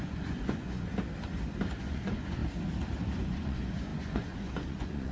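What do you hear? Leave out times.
South Eastern and Chatham Railway O1 class steam locomotive and its train running past.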